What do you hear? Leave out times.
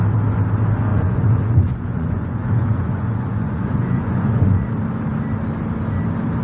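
Steady drone of engine and road noise heard from inside a vehicle travelling at highway speed.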